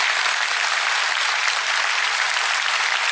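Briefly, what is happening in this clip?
Large audience applauding steadily.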